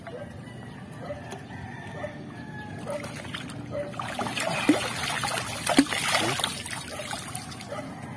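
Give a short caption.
Shallow seawater splashing and sloshing as hands work through it, with scattered sharp clicks and knocks as clusters of oyster shells are handled.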